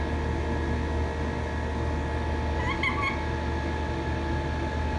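Steady background hum, and a little over halfway through a parrot gives one brief chirp of two or three short rising notes.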